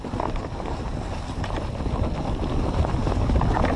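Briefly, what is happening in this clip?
Mountain bike descending a rocky trail: tyres rumbling over rock and loose stones, with frequent sharp clicks and knocks as the bike rattles over the bumps.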